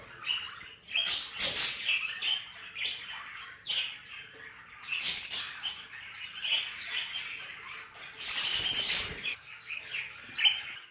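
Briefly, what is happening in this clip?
A flock of caged budgerigars chattering and chirping continuously, with frequent sharp squawks.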